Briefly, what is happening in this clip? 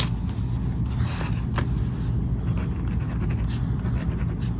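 Zebra Blen pen writing on vellum notepad paper: faint, irregular scratching strokes of the pen tip.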